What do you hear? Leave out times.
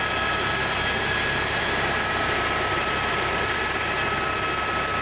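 Helicopter in flight heard from inside the cabin: a steady, dense engine and rotor noise with a high, even whine over it.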